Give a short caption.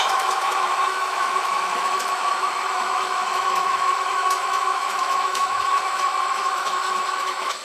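Electric-train sound from an H0 model locomotive's sound decoder: a steady machine hum with faint clicking.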